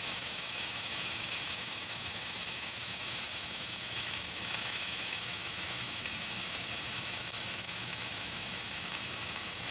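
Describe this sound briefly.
Liver kebab skewers with tomato and chilli sizzling steadily on a hot griddle pan while a brush bastes them.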